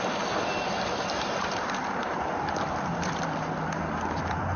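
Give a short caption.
Outdoor noise picked up by a police body-worn camera as the officer walks: a steady rustling hiss with scattered small clicks.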